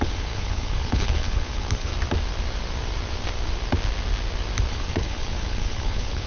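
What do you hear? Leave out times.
Computer mouse clicking at irregular intervals, about a dozen short, sharp clicks, over a steady low hum.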